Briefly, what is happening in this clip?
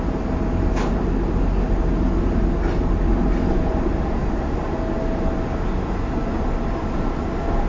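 Hanshin Railway express train at speed, heard from inside the car: steady rumble of wheels on rail with a faint whine that rises slightly in pitch.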